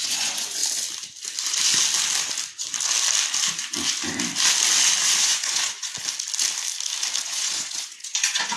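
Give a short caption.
Clear plastic wrapping crinkling and crackling as it is torn and pulled off a product box by hand, in irregular stretches with a few brief pauses.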